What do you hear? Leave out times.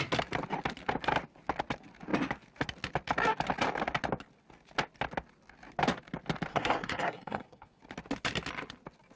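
Something breaks with a sudden crash.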